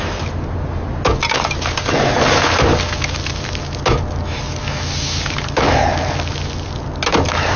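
Pickaxes striking a large block of ice: five blows about a second and a half apart, each a sharp cracking, breaking hit, over a steady low machine hum that stops shortly before the end.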